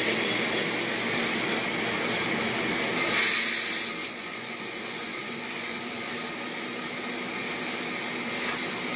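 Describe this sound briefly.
Homemade drum coffee roaster running with a steady mechanical whir and hum while roasted coffee beans pour from its drum into a metal cooling tray and rattle as they are stirred.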